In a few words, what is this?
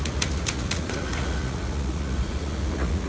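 canvas handling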